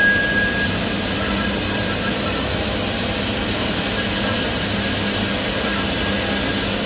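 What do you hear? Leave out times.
Laser tube-cutting machine running a stent cut: a steady hiss.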